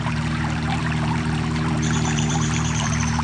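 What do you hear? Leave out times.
Creek water running and trickling steadily.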